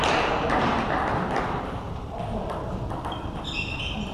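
Hall ambience between rallies in a table tennis match: background voices and scattered taps of table tennis balls bouncing.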